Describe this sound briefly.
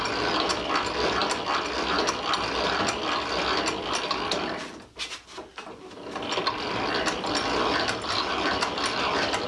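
Antique Silver Mfg Co hand-crank drill press being cranked, its gears and drive ratchet clicking rapidly as a 3/8-inch bit bores into steel rail without a pilot hole.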